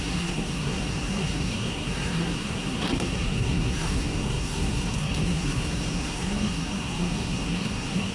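Steady low rumbling background noise with a faint steady high whine, and a single sharp knock a little over two and a half seconds in, with a few faint ticks after it.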